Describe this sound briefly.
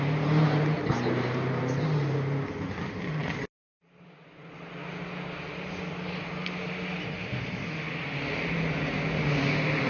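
Subaru WRX STI rally car's boxer engine at full throttle on a gravel stage, its pitch rising and dropping again and again through gear changes as it approaches and passes.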